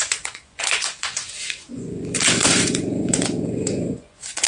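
A dog snoring: one long, low snore starting about two seconds in and lasting about two seconds. Plastic zip bags of diamond-painting drills crinkle briefly before and after it.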